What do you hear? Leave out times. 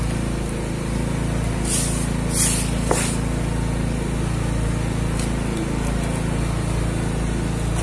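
Dry sand and cement powder being rubbed by hand and trickled from the fingers.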